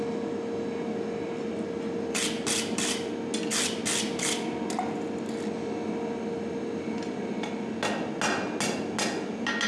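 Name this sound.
power hammer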